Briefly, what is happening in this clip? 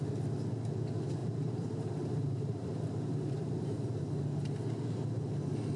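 Airbus A330 cabin noise heard from inside, taxiing with its Rolls-Royce Trent 700 engines at low thrust: a steady low rumble that neither builds nor fades, with a couple of short faint ticks.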